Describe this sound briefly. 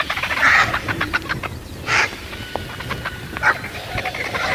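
Birds calling from a flock soaring overhead: about six short, trilled calls, spaced irregularly.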